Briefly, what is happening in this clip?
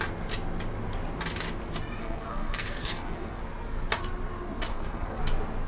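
Kitchen knife slicing through a ripe cucumber held in the hand, chopping it into small pieces.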